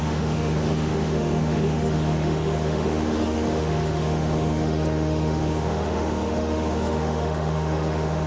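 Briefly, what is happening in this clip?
Cessna 172M's four-cylinder Lycoming O-320 engine and propeller droning steadily at low power, heard from inside the cabin as the plane rolls on the ground.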